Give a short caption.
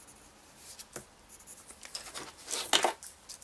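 A clear plastic ruler and pencil being handled over sheets of drawing paper on a desk: a soft click.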